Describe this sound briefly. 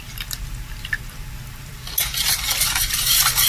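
Milk trickling faintly into a small stainless steel saucepan with scattered drips.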